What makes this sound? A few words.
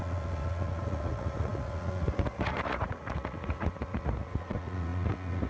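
motorboat engine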